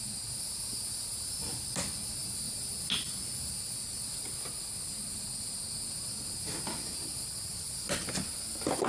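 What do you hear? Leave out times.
Scattered sharp clicks and taps, about a dozen spread irregularly over a faint steady hiss, from hands working a rubber valve cover gasket into the groove of a plastic valve cover and handling diagonal cutters on a wooden bench.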